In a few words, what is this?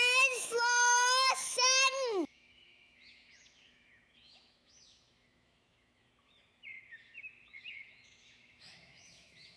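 child singing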